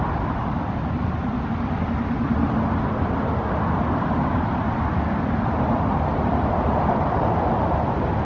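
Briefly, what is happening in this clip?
Road traffic from a busy road: a steady wash of passing vehicles with a heavy engine's low rumble.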